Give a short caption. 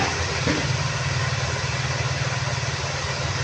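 Shrimp, carrots and green beans sizzling in a wok over a gas stove: a steady hiss over a low rumble.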